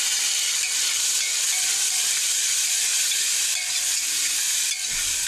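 Chopped tomato, onion, ginger and garlic sizzling in hot oil in a pressure cooker as a steel spoon stirs them: a steady frying hiss with a few light spoon knocks against the pot.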